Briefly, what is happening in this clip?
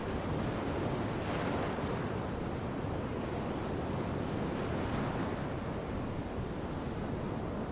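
Ocean surf.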